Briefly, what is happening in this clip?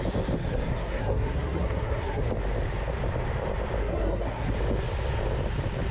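Steady wind rushing over the microphone of a bicycle-mounted action camera, with the deep rumble of road-bike tyres rolling on asphalt.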